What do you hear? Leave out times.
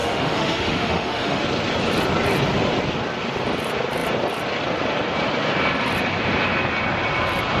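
Engines of a small twin-engine business jet taxiing: a steady jet whine with hiss.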